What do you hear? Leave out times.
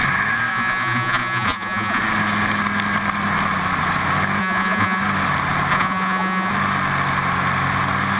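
Ski-Doo snowmobile engine running at a steady cruise.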